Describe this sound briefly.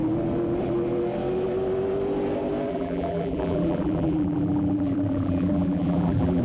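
Late model stock car's V8 racing engine heard from inside the cockpit, at full throttle lap after lap.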